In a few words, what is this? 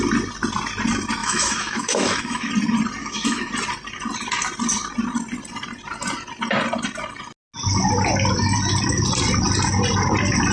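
simmering pot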